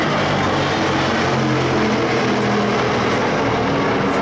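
Two Tupolev Tu-95 bombers passing overhead. Their Kuznetsov NK-12 turboprops with contra-rotating propellers make a steady, loud drone with several low, even tones.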